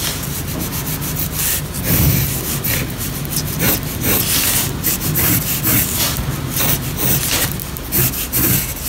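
Pencil lead scratching faintly on paper in short, repeated strokes as straight lines are drawn lightly.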